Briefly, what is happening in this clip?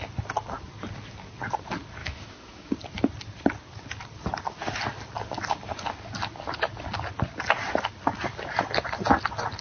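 Siberian husky mother licking her newborn puppy: an irregular run of short wet licking and smacking clicks.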